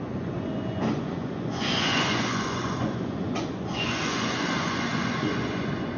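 Nishitetsu 5000 series electric train pulling into a station platform and slowing, its wheels and brakes giving two stretches of high squealing hiss, about one and a half and three and a half seconds in, over the steady rumble of the cars on the rails.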